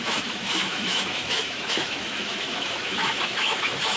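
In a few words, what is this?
water; chopping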